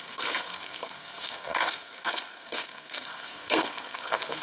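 A metal ladle stirring a coconut-milk frog curry in a metal pot, scraping and knocking against the pot about six times at an uneven pace, over a faint sizzle from the hot pot.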